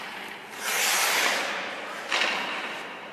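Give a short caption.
Ice hockey skates scraping and stopping on the ice, with sharp cracks of a stick shooting pucks and thuds of pucks against a goalie's pads, repeating throughout the drill in a rink's echo.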